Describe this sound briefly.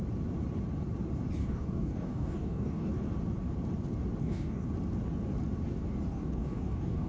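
Cabin noise inside an Airbus A330-200 taxiing: the steady low rumble of its Rolls-Royce Trent 700 engines at taxi power, with a thin steady whine above it and a few faint ticks.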